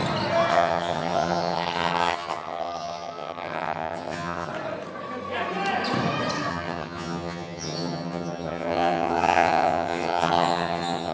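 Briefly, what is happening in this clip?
Basketball game in an indoor arena: a ball bouncing on the court amid voices calling out, echoing in the hall.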